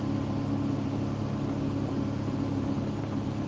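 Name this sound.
jet ski engine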